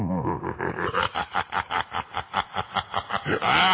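A laugh: one long drawn-out note, then a run of quick, evenly spaced ha-ha pulses, about five a second.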